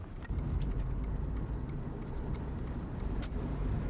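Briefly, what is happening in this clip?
Car cabin noise from a car driving a country road.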